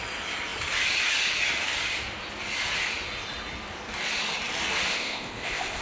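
City street ambience: a low steady traffic rumble under a high hiss that swells and fades every second or two.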